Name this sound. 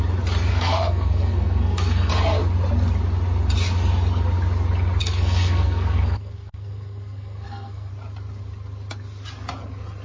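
stirring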